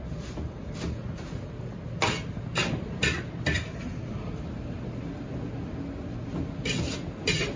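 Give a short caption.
Metal wok ladle knocking and scraping against a large iron wok in repeated bursts of quick clanks as fried rice is scooped out and piled onto a platter, over a steady low rumble.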